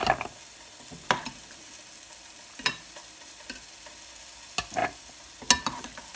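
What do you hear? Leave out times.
A metal spoon clinking and scraping against a glass bowl and a plastic chopper bowl as milk-soaked walnuts are scooped out and dropped in: a dozen or so sharp taps at irregular intervals, over a faint steady hiss.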